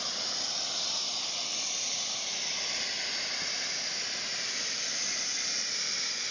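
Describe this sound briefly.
Small gas-turbine engine of a radio-controlled model jet running.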